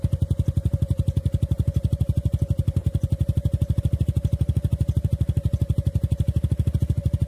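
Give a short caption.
Motorcycle engine idling steadily, with a fast even beat and no revving.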